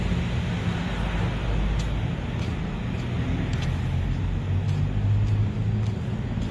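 Steady rumble of city road traffic: a low hum with an even hiss above it.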